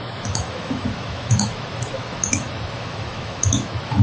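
A few faint computer mouse clicks, some in quick pairs, spaced about a second apart.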